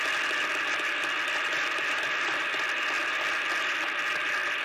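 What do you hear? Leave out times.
Large crowd applauding in a hall.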